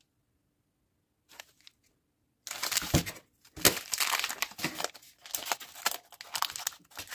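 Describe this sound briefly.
Crinkling and tearing noises of material being handled by hand. They come in several bursts.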